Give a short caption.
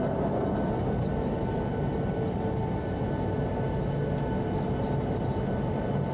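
Steady cabin hum of a Boeing 737-800 on the ground, heard from inside by the wing.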